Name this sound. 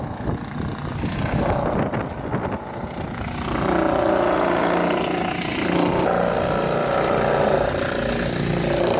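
pressure washer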